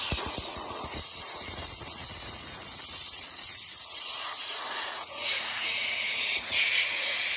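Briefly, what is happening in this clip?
Handheld spray gun hissing steadily as its jet blasts caked mud off a car A/C blower fan wheel.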